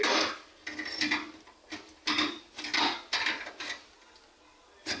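A hard disk drive being slid and pushed into the metal drive cage of a desktop computer case: a run of clacks and scraping knocks for about four seconds, then one more knock.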